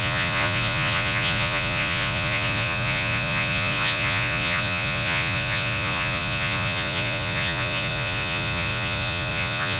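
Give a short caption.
Whole chicken deep-frying in hot oil in a wok: a steady sizzle with fine crackles and pops throughout. A faint steady hum of a few tones runs underneath.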